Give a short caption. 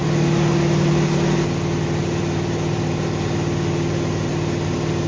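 Water tanker truck's engine idling steadily.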